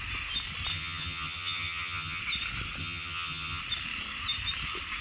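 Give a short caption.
A chorus of many frogs calling at once, a dense steady mass of overlapping calls, with low rustles and a few knocks close by.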